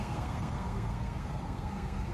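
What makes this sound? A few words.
car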